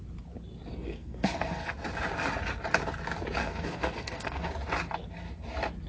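Food packaging rustling and crinkling as it is handled, with many small crackles, starting about a second in, over a low steady hum.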